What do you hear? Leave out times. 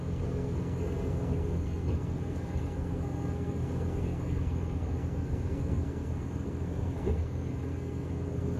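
City bus running at highway speed, heard from inside the cabin: a steady engine hum and road noise.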